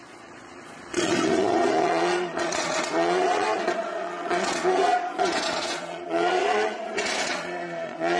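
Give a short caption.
2019 BMW G20 330i's turbocharged 2.0-litre four-cylinder running through an Armytrix valve-controlled exhaust. It idles quietly.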